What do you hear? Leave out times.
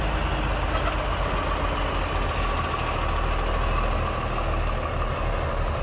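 Heavy diesel machinery running steadily.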